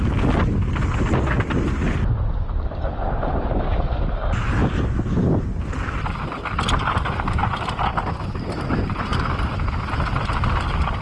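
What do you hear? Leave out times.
Wind buffeting a camera microphone during a fast mountain-bike descent, with clicks and knocks of the bike and tyres rattling over rough ground.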